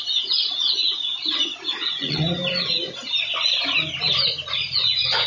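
A large flock of day-old Cobb broiler chicks peeping all together: many short, high, falling cheeps overlapping into a continuous chorus.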